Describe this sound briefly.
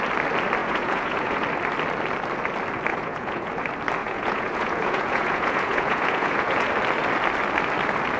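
Large audience applauding steadily: a dense, continuous patter of many hands clapping.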